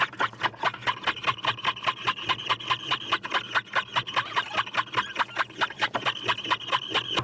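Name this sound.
fishing line abrasion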